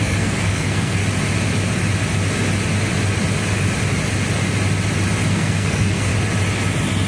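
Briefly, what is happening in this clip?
Tour helicopter in flight, heard from inside the cabin: a loud, steady drone of rotor and engine over a constant low hum.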